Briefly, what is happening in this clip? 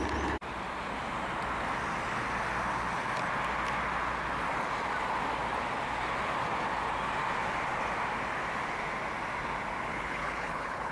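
WM-15A motorised rail trolley passing close by.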